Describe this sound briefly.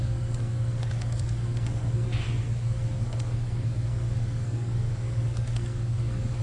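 Steady low electrical hum.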